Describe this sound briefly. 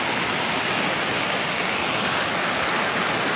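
Muddy stream in spate after heavy rain, rushing over a road as a steady, unbroken wash of flowing water.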